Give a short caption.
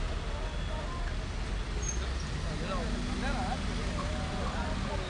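Street traffic and motorcycle engines making a dense, steady low rumble, with people's voices scattered through it and a few short horn toots.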